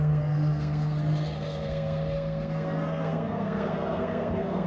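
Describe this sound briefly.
Several racing cars' engines under hard acceleration, approaching and passing, several engine notes overlapping.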